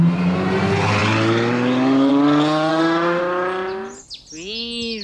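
Apollo Intensa Emozione hypercar's V12 engine accelerating hard, its pitch climbing steadily for about four and a half seconds before it cuts off. High, warbling chirps follow near the end.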